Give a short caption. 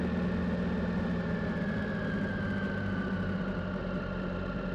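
Triumph Sprint motorcycle's three-cylinder engine running at steady, moderate revs on the move, heard from a camera on the bike.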